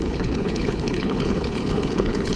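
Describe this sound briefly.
Steady, loud rush of wind and road noise from riding a drift trike along a road, with no change in pace.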